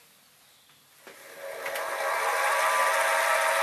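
Sieg SX2P mini mill spindle motor switched on about a second in with a 5 mm drill bit in the chuck, building up over about a second and then running steadily with an even whine.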